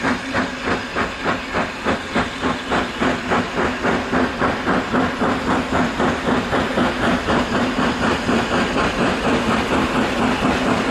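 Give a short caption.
J94 'Austerity' 0-6-0 saddle tank steam locomotive pulling away with its train, its exhaust chuffing in an even beat that quickens and grows steadily louder as it approaches.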